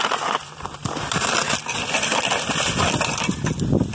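Fish being dumped out of a plastic bucket onto snowy ice: a string of irregular thumps, slaps and scrapes, the loudest right at the start.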